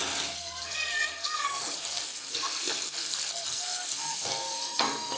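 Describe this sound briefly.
Chopped garlic frying in hot oil in a wok, a steady sizzle that starts with a loud burst as the pieces go in. A metal spatula stirs and scrapes them against the pan.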